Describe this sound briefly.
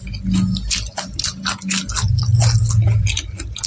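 Close-miked chewing and biting of pani puri, the crisp fried puris filled with spicy water: many short crisp crunches and clicks over a muffled low rumble of chewing with a full mouth.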